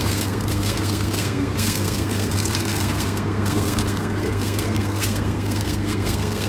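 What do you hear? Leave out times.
Aluminium foil crinkling and rustling in irregular little crackles as hands fold it around a filled baked potato, over a steady low hum.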